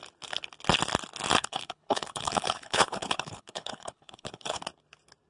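A foil trading-card pack wrapper being torn open and crinkled in the hands: a dense run of sharp crackles and rustles that stops shortly before the end.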